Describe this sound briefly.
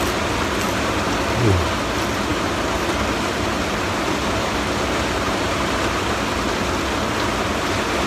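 Steady hiss of heavy rain.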